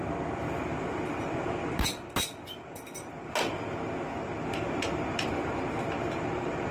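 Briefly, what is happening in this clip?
Tools and small metal engine parts being handled while the crankcase cover plug is worked loose: scattered sharp metallic clinks and knocks.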